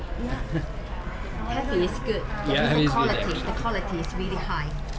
checking a gong, Chinese Culture Center Calgary
playing a gong in a shop in the Chinese culture center, Calgary